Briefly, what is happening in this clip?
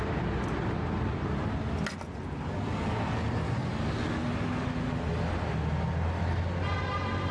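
Steady street traffic noise from passing vehicles.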